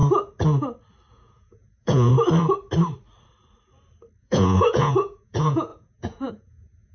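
A girl's barking cough fit: harsh, voiced coughs in clusters of two to four, the strongest clusters about two and four and a half seconds in, then a few weaker single coughs near the end.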